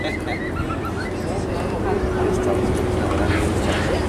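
Gusty wind rumbling on the microphone, with the steady hum of an approaching airliner's jet engines that grows a little louder about halfway through. Short high chirps sound above it.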